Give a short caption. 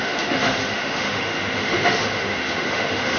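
Inside a JR Hokkaido diesel railcar (KiHa 40/KiHa 150 series) under way: the steady running noise of the train, with sharp clacks at irregular intervals as the wheels pass over rail joints.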